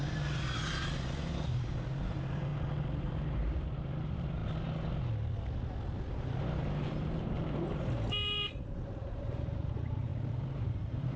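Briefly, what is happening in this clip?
Motorcycle engine running at low road speed, its pitch rising and falling with the throttle, with road and wind noise.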